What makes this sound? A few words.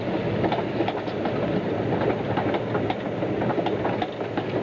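train horn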